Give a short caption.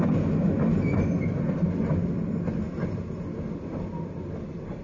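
D12E diesel locomotives passing close by.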